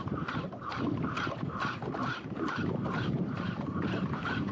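Fishing reel being cranked at a steady pace, giving a regular ticking whir about twice a second.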